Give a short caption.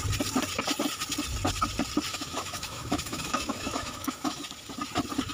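Wooden spatula stirring and scraping a thick, dry radish curry around a nonstick frying pan: faint, irregular scrapes and taps.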